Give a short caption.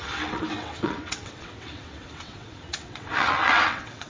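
Plastic 3x3 puzzle cube being turned by hand: scattered sharp clicks of its layers snapping round.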